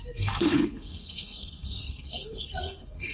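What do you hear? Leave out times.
Small bird chirping over and over in the background, fairly quietly.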